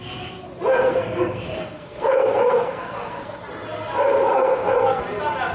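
A small wire-haired dog barking in three short bouts, roughly one and a half to two seconds apart, each bout loud and quickly over.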